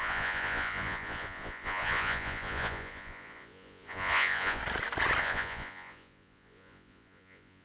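HPI Savage XS Flux brushless RC truck running out of control through long grass, heard from its onboard camera: rough, rumbling motor and tyre noise that dips briefly, comes back, then cuts off about two-thirds of the way through as the truck stops in the grass.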